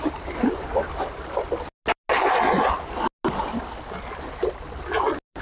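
Wind rumbling on the microphone over choppy sea water splashing, with a louder rush of splashing noise lasting under a second about two seconds in. The sound drops out completely for a moment a few times.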